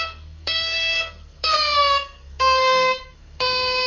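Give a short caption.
Homemade Megablaster Jr mini tornado siren sounding its pulse-plus-attack signal.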